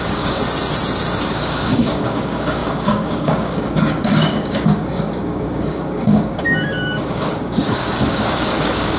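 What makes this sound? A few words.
water tap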